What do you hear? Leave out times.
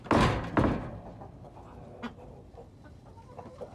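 Hens clucking inside a chicken coop.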